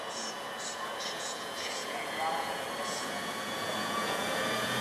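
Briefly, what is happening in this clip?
Škoda-built ČD class 380 electric locomotive pulling away with its train.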